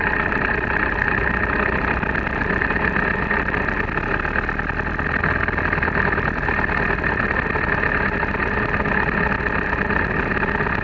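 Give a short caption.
Luscombe 8-A light aircraft's four-cylinder Continental A-65 engine and propeller running steadily at low taxi power, heard from inside the cabin as a loud, even drone.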